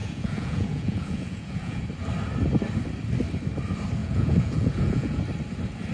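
Freight cars rolling past: a steady low rumble of steel wheels on the rails, with frequent clicks and clunks and one sharper knock about four and a half seconds in.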